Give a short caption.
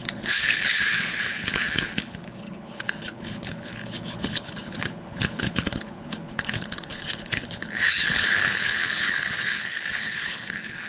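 Plastic toy monster trucks being handled: clicks, rattles and scraping of hard plastic parts.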